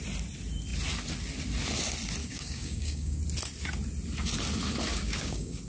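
Rustling and crackling of dry leaves and a bundle of thin wooden poles being handled and tied with a plastic strap, with a couple of sharp knocks of pole on pole near the middle.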